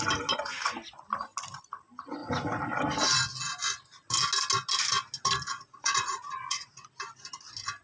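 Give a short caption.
Metal rod scraping and clinking inside the iron barrel of a hand water pump as the plunger washer is worked upward, in irregular bursts of rough scraping. The washer is stuck and will not come out.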